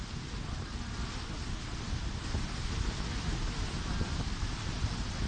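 Wind buffeting the microphone of a camera aboard a moving boat: a steady, fluttering rumble with a broad hiss over it, growing a little louder about halfway through.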